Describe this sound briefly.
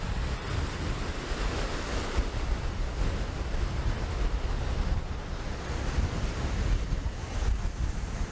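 Wind buffeting the microphone with a steady, loud, low rumble, over surf breaking on a sandy beach.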